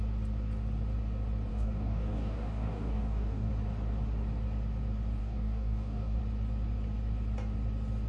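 A steady low mechanical hum with a faint constant higher tone above it, unchanging throughout.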